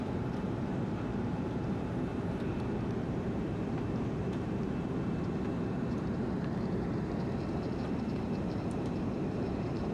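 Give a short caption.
Steady cabin noise inside an Airbus A330-300 in the climb after takeoff: a low, even rush of engines and airflow.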